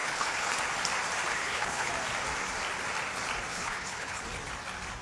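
Audience applauding, steady at first and fading away near the end.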